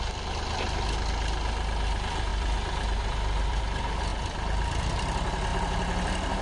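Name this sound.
tractor engine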